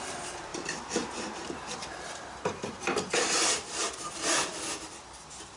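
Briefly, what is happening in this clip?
Hand work on wood.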